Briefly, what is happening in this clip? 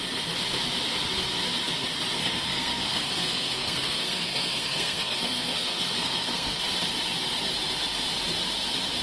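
Band sawmill running, its band blade cutting lengthwise through a log with a steady hissing whine.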